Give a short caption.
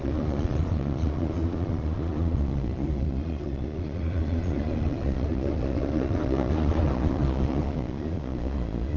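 Freight train of autorack cars rolling steadily past: a continuous loud rumble of steel wheels on the rails.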